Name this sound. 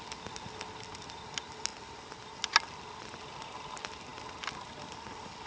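clicks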